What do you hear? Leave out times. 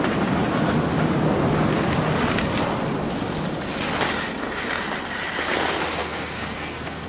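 Chairlift running: a steady low mechanical hum from the lift machinery with the haul rope's clicking and clatter. It grows gradually fainter as the view moves away from the station.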